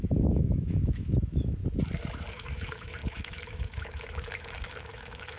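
Masala-coated carp pieces sizzling and crackling steadily in hot oil in a clay pot, starting abruptly about two seconds in.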